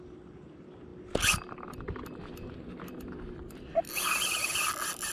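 Spinning reel being worked: a sharp swish about a second in, scattered small clicks, then the reel's handle cranked in a mechanical, ratcheting whir for about a second and a half near the end.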